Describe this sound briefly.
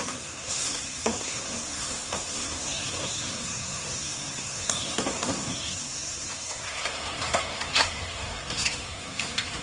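A metal ladle stirring a hot, steaming sauce in an aluminium pot, scraping and knocking against the pot's side now and then over a steady sizzling hiss.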